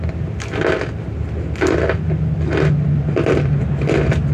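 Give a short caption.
Chewing and crunching mouthfuls of laundry starch and cornstarch.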